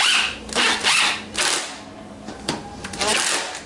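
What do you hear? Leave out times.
Makita 18-volt cordless impact driver driving screws into a wooden block, in about ten short bursts.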